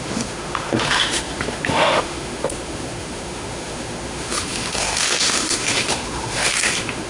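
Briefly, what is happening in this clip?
Canned soda poured into a glass of ice, fizzing hard.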